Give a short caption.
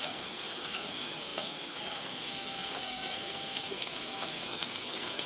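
Small electric motor and gear train in a 1/16 scale model steam road tractor running steadily, with a fast fine ticking and a high whine.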